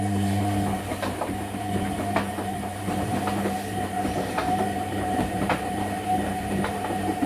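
Bendix front-loading washing machine tumbling a full wash load: the motor hums steadily as the drum turns, with irregular small knocks of wet laundry and water falling inside the drum. The motor stops suddenly near the end, one turn of the wash's tumble-and-pause rhythm.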